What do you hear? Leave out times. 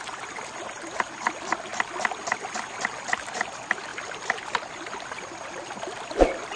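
Kitchen knife chopping a red onion on a wooden log.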